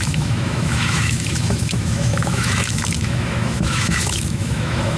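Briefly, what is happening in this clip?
Hands squeezing and kneading thick wet mud in a metal bowl: irregular squelches and wet splats.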